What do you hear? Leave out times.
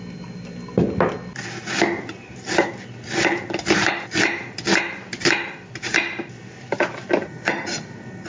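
A knife peeling an onion.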